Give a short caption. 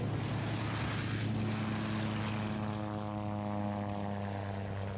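Antonov An-2 biplane's nine-cylinder Shvetsov ASh-62IR radial engine and propeller running at climb power just after lift-off, loud as the plane passes close overhead.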